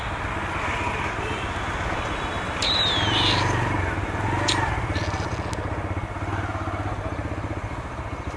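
TVS Raider 125 motorcycle's single-cylinder engine running steadily at low speed in light traffic, with road noise. A brief high squeal falls in pitch about two and a half seconds in.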